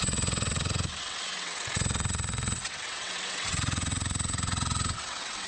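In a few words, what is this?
demolition hammer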